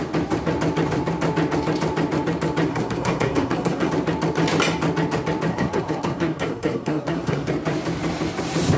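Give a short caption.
CNY portable embroidery machine stitching a test design: the needle bar clatters at a fast, even rate over the motor's steady hum, and the motor runs freely rather than dragging on its newly replaced power supply.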